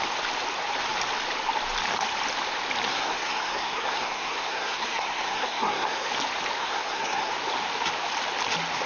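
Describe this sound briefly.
Bare hands sloshing and splashing in shallow muddy water, over a steady hiss of running water.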